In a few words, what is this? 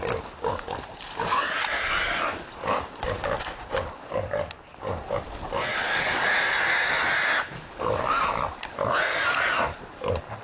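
hog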